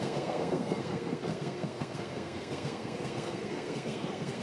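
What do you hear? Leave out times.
Class 66 diesel freight locomotive.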